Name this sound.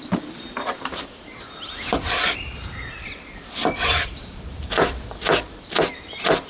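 knife chopping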